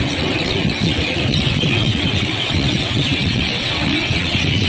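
Passenger train running, heard from an open coach window: wheels rumbling and knocking irregularly on the track, with a steady high-pitched noise over it.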